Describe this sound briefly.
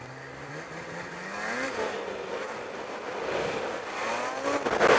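Snowmobile engine being broken in, running under throttle on a trail ride.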